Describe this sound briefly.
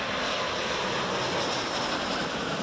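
Airbus A350 airliner's twin jet engines as it flies low overhead on landing approach: a loud, steady roar.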